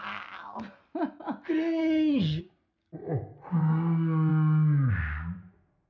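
Voices making drawn-out, mock-rock vocal sounds: a short call, a held note sliding down in pitch, then a long low held note that sinks into a growl near the end.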